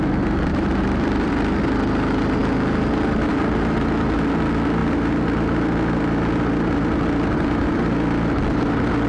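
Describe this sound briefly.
Yamaha Tracer 700's 689 cc parallel-twin engine running as the bike is ridden.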